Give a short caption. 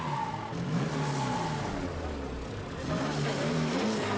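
Off-road competition buggy engines revving hard, their pitch climbing and dropping again and again as the vehicles claw their way up steep sand banks.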